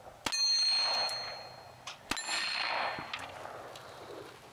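Two gunshots about two seconds apart, each followed by steel plate targets ringing with a clear metallic tone and the report echoing away over about a second.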